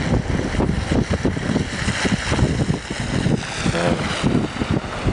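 Gusty wind buffeting the camera microphone: an uneven low rumble with sharp surges, and a broader rushing hiss swelling in the middle.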